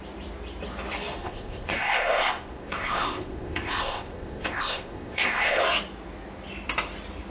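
Steel spatula scraping around a metal kadhai as thick curry gravy is stirred: a series of rasping strokes about two seconds in, then a couple of light taps of the spatula on the pan.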